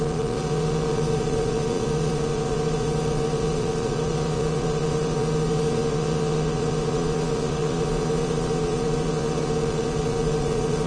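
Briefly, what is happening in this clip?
Steady electrical mains hum with a faint hiss, several fixed tones and no programme audio: dead air on the studio feed.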